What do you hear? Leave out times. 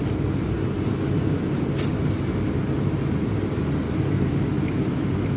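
Steady low background rumble.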